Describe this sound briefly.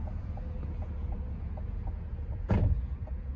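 The 2020 Corvette Stingray's 6.2-litre V8 idling with a steady low rumble, heard from inside the cabin.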